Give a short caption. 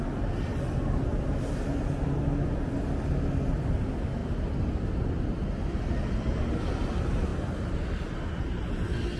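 City street traffic.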